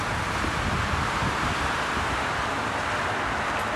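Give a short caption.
Steady freeway traffic: a continuous wash of tyre and engine noise from passing cars and trucks, with some wind on the microphone.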